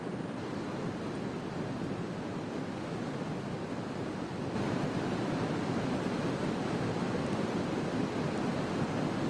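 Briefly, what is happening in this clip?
Steady rushing of river rapids and whitewater, heard across several edited shots.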